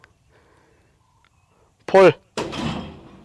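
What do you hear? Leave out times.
A shouted "pull!".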